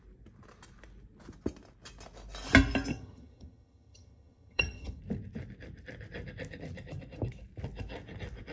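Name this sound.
pizza cutter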